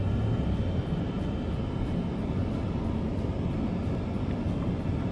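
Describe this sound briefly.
Car engine and road noise heard inside the cabin, a steady low rumble as the car moves slowly up a driveway.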